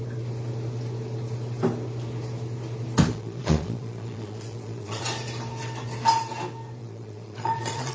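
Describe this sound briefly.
Kitchen clatter: metal utensils clinking and a cupboard knocking, a handful of separate sharp clinks and knocks, some with a brief metallic ring, over a steady low hum.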